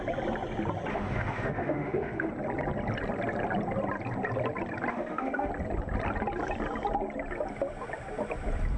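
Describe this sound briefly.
Underwater bubbling and gurgling from scuba divers' exhaled air and breathing through their regulators, muffled through the camera's underwater housing.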